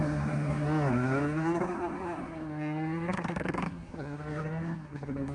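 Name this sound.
car engine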